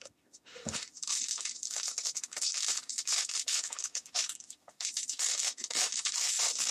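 Foil trading-card pack wrapper being torn open and crinkled by hand as the cards are pulled out, a dense crackle that pauses briefly midway. One soft thump about half a second in.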